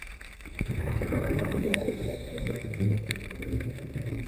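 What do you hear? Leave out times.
Underwater sound in a camera housing: faint scattered clicks.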